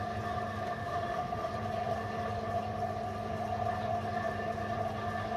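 Home-built Gingery milling machine running steadily, its motor, V-belt and cone-pulley drive giving an even hum with several constant tones.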